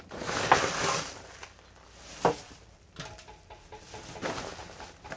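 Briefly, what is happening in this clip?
A steel shovel and a pickaxe being picked up and handled on a bare concrete floor.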